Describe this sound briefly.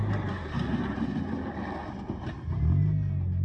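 Slammed Honda Accord sedan pulling away slowly.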